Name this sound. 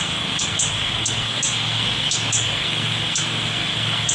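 cardinal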